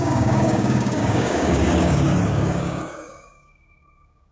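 A passing motor vehicle's engine running loud, then fading away about three seconds in.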